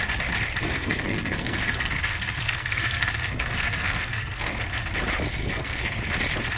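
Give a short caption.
Wind rushing over an action camera's microphone, with tyre and road noise from a trike rolling along.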